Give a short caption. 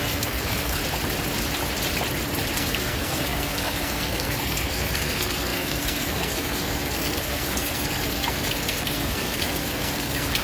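Steady rain falling, an even patter of drops on surfaces, with a faint steady low hum underneath.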